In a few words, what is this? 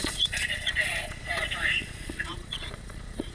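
firefighting gear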